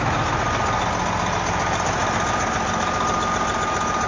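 Swapped-in diesel engine of a Volvo VNL truck running at a steady idle, with a steady high-pitched whine over the even low engine beat.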